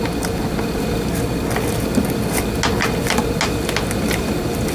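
Light, irregular clicks and taps from hands handling beaded trim and felt flowers on the inside of a train case lid, with a quick cluster of sharper clicks about three seconds in.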